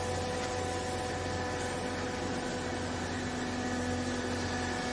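Hydraulic power unit of a vertical clothes baler, electric motor and pump, running with a steady hum; a second, lower tone joins about two seconds in.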